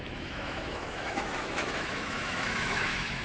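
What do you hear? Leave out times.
Urban street ambience with a steady low rumble of traffic.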